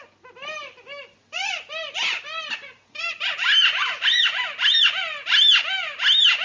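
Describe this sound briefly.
A baby about eight and a half months old squealing over and over.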